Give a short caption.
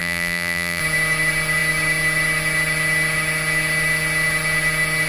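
10-inch FPV quadcopter: a steady hum and whine while it sits on the ground.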